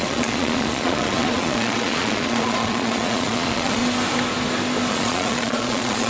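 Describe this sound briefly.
Background of a butcher's market stall while meat is cut.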